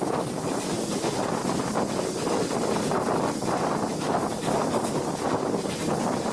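Heavy wind noise buffeting the microphone out of a moving steam train's carriage window, over the steady rush and rumble of the train running.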